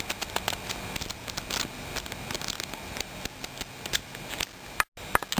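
Pages of a thick paperback textbook being flipped through by hand: a quick, uneven run of paper flicks and ticks. The sound cuts out briefly a little after four and a half seconds in.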